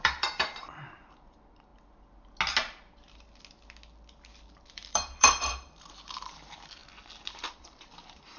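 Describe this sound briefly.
Someone chewing and crunching crisp raw spring cabbage (bomdong) leaf wraps. A few sharp clinks of metal utensils against dishes come through.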